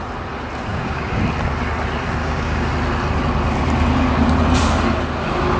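A motor vehicle passing on the road: a steady engine hum and tyre noise that grow gradually louder.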